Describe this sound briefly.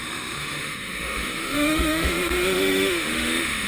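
Motocross bike engine revving up hard and falling back over and over as the rider accelerates and shuts off around a dirt track, with occasional thumps.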